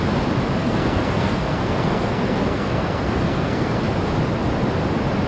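Loud, steady rush of a muddy whitewater river rapid, heard from a kayak in the middle of the rapid.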